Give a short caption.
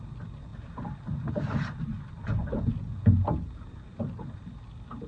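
Small waves lapping and slapping against the hull of a small boat at anchor.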